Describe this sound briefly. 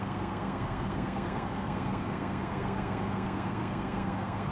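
Fire engine's diesel engine running steadily at the fireground, a constant low hum under an even rush of mechanical noise.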